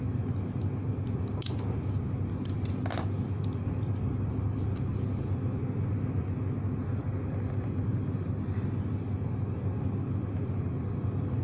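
Steady low background hum, with a handful of small sharp clicks and scrapes between about one and a half and four and a half seconds in, the loudest about two and a half seconds in, as a thin metal pick pries at the plastic shell of a Redmi AirDots wireless earbud.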